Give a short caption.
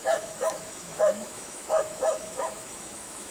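Short, pitched animal calls, about nine in all, mostly in quick groups of two or three, like a yipping bark.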